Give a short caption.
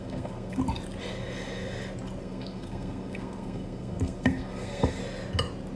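A person eating instant noodles: chewing and several short slurps, with occasional light clicks of a metal spoon and chopsticks against the bowl, over a steady low hum.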